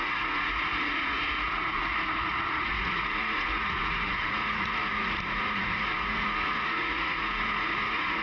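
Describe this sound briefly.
A dirt-track race car's engine under racing load, heard from inside the cockpit, its note rising and falling through the corners under a heavy rush of wind and road noise.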